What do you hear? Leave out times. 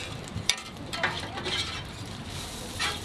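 Egg rolls sizzling on a hot flat-top griddle.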